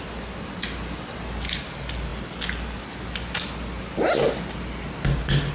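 A woman's soft mouth clicks, then a short, low burp about four seconds in, then two sharp clicks near the end.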